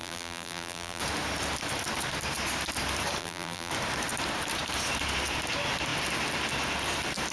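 Bichon Frisé puppies making scattered light clicks and scuffs as they shuffle on stone paving and nuzzle a hand, over a steady background hiss.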